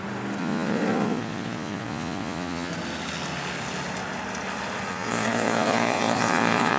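Ford GT40 race car's engine running through a corner, its note swelling about a second in. From about five seconds in, a second race car's engine joins, rising in pitch as it accelerates and getting louder.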